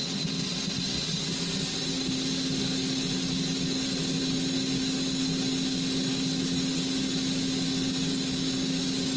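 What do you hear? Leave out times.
CNC milling machine cutting a metal dome under coolant. Short tones and hissing bursts come first.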